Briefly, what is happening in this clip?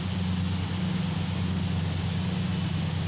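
Steady low drone of running machinery with a constant hiss over it, unchanging throughout.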